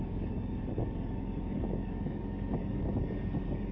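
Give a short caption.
Road vehicle running along a city street, heard from on board: a steady low engine and road rumble with a thin whine that slowly rises in pitch as it gathers speed, and scattered light knocks.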